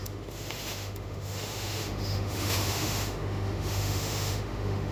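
Breath blown through a drinking straw into a foil balloon: a rushing hiss in several long blows with short pauses between them, with the foil rustling. A steady low hum runs underneath.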